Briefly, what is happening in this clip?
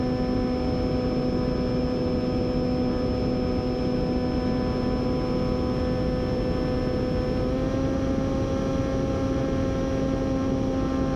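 Onboard sound of a radio-controlled plane's motor and propeller in flight: a steady whine with wind rush on the microphone.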